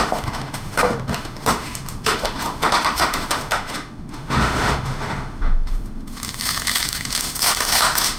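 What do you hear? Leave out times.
Upper Deck hockey card pack wrappers being torn open and crinkled by hand, in irregular bursts of crackling with short pauses between them, along with the cards being handled.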